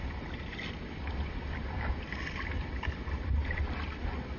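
Kayak paddle strokes: the blade dipping and dripping water in a few soft splashes, the loudest about three and a half seconds in, over a steady low rumble.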